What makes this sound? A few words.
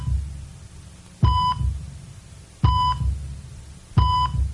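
heart monitor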